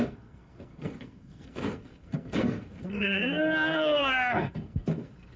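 Trash being dumped into a metal garbage can, with a few sharp knocks and thuds, then a drawn-out wordless voice that rises and falls in pitch for about a second and a half.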